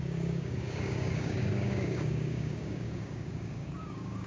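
A motor vehicle engine running steadily, swelling a little about a second or two in.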